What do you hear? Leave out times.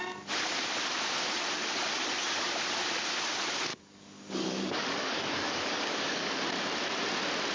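Rushing water of a waterfall and a fast mountain stream.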